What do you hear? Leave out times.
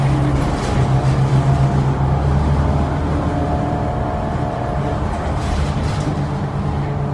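Cabin sound of a New Flyer Xcelsior XD40 diesel bus under way: engine and drivetrain running.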